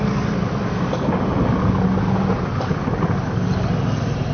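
Street traffic: a car engine running close by, a steady low hum over a wash of street noise.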